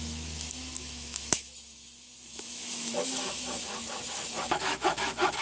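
Firewood burning in a metal barbecue brazier, crackling and hissing, with one sharp pop about one and a half seconds in. Toward the end a fast, even scraping rhythm builds up.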